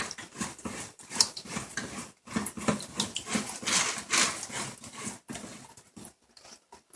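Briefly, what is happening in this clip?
Long metal spatula smearing and scraping Swiss meringue against the side of a cake: faint, irregular squishy scrapes.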